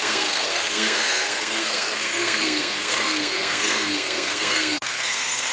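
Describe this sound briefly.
Angle grinders working a steel leaf-spring cleaver blank.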